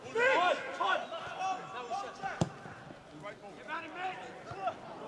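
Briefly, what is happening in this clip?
Footballers shouting to each other on the pitch.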